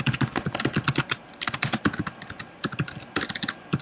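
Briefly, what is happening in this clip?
Typing on a computer keyboard.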